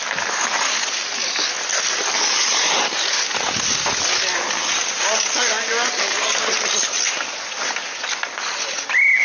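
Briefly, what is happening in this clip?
Ice hockey skate blades scraping and carving on outdoor rink ice, a steady hiss, broken by sharp clacks of sticks and puck.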